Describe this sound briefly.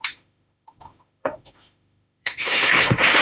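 Pages of a hardcover picture book being turned and handled: a quick swish as the book is swung round, a few faint ticks.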